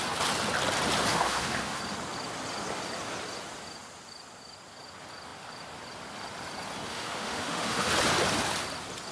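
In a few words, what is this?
waves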